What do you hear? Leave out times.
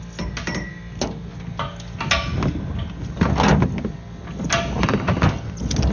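Irregular clunks, knocks and rattles as a portable air compressor is carried by its frame handle and its red rubber air hose is uncoiled.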